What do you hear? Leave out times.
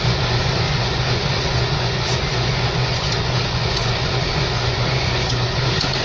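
A kitchen knife worked down the inside wall of a plastic plant pot to loosen the soil: a few faint clicks and one sharp click late on, over a steady low hum.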